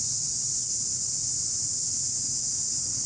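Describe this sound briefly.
Steady, high-pitched drone of an insect chorus.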